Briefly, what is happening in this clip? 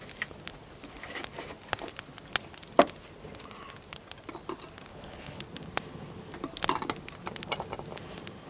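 Wood fire crackling under a hanging iron pot, with a few metallic clinks and rattles of the pot and its iron lid.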